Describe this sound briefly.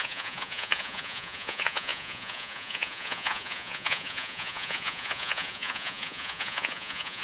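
Wood log fire crackling steadily, a dense run of small snaps and pops over a soft hiss of burning wood.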